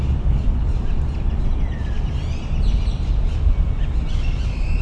Av Acuario, Bosque de Chapultepec I Secc, Ciudad de México, CDMX, México - Bosque de Chapultepec - Lago
Lago del Bosque de Chapultepec. Lunes.